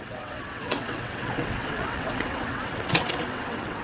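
Outdoor street ambience: a steady wash of road traffic with faint voices, and two brief clicks, one about a second in and one about three seconds in.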